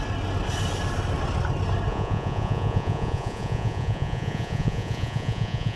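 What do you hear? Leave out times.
Freight train of rail tank wagons rolling past at close range: a steady, loud rumble and clatter of steel wheels on the rails.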